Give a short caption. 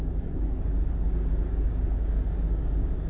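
Steady low rumble and hum of a car ferry under way, heard on board, mixed with wind noise on the microphone.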